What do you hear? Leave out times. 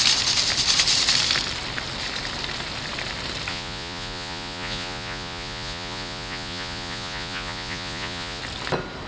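Ramyeon broth boiling in a frying pan, a steady bubbling hiss with small crackles.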